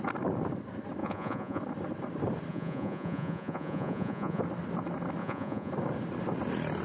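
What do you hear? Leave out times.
Road and engine noise of a moving vehicle heard from on board, with wind buffeting the microphone.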